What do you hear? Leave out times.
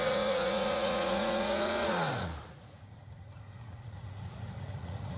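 Pro Stock 4x4 pulling truck's engine at full throttle under load.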